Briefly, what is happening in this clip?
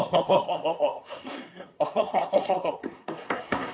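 A young man laughing in repeated rhythmic bursts of giggles.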